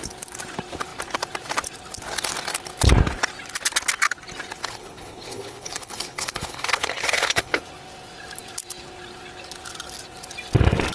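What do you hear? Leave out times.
Hands unpacking a camera and its accessories from plastic and cardboard packaging: scattered rustling, crinkling and clicking of plastic parts.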